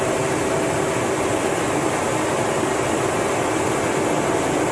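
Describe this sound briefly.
Steady cockpit noise of an F/A-18 Hornet in flight, heard inside the canopy: an even rush of air and engine noise with a few faint steady whines under it.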